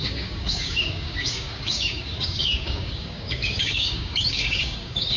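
A series of short, high-pitched chirping animal calls, each falling in pitch, repeating every half second or so and bunching together about three and a half seconds in, over a steady low background rumble.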